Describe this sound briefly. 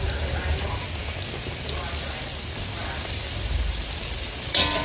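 Battered cheese sausages deep-frying in hot oil in a steel wok: a steady crackling sizzle.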